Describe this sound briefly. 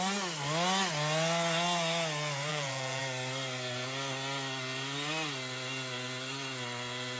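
Husqvarna 395XP two-stroke chainsaw cutting through a large trembesi log at full throttle, its pitch sagging and recovering as the chain bites into the wood.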